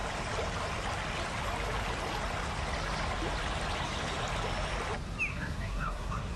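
Steady sound of running stream water, which cuts off about five seconds in. Birds then chirp in short rising and falling whistles.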